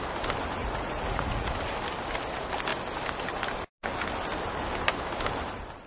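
Steady rain falling, with scattered sharp drop ticks. It cuts out for a moment just before four seconds in, then fades away near the end.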